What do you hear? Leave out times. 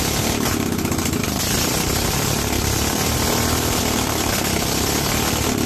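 Briggs & Stratton single-cylinder engine running with its governor removed, its speed set by hand at the throttle linkage.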